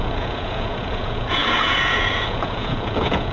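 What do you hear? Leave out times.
Road-vehicle engine and road noise.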